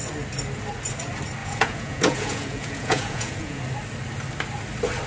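A wooden spatula stirs and tosses fried rice vermicelli in a nonstick wok, knocking and scraping against the pan irregularly, about once a second, over a faint steady sizzle.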